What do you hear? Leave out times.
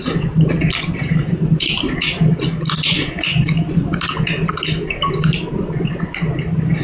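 A person chewing a mouthful of food close to the microphone: irregular wet, clicking chews, over a low steady hum.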